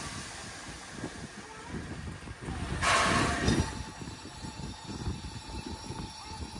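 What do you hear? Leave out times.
Standing NZR Ab class steam locomotive hissing steam.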